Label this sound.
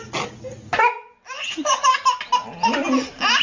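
baby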